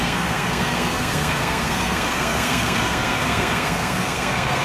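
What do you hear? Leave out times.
Steady low rumble of background noise with an even hiss over it.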